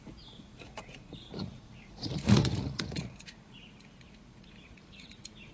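Gusty hurricane wind buffeting the phone's microphone, with one strong gust about two seconds in. Faint bird chirps come and go under the wind.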